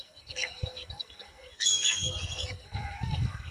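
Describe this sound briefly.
Short high chirps and a few longer, thin calls that bend down in pitch, from a downy eagle chick and the birds around its nest.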